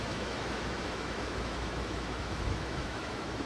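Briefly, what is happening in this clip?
Steady wind and rain noise.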